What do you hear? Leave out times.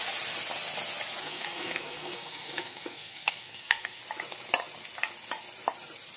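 Spinach purée hitting hot oil and fried spices in a pan, sizzling steadily while a wooden spatula stirs it, with scattered small clicks and pops.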